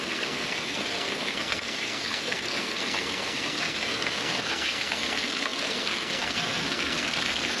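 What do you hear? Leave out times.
Running water.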